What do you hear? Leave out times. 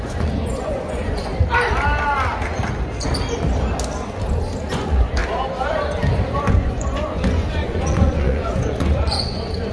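Basketball being dribbled on a hardwood gym floor during a game, repeated low thumps among the steady chatter and voices of spectators in a large gym.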